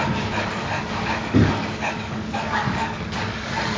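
A pit bull panting softly while holding a down-stay on her bed, with one low thump about one and a half seconds in. The trainer puts the panting down to the strain of holding herself in one position, not to heat.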